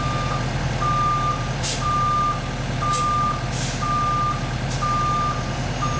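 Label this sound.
backup alarm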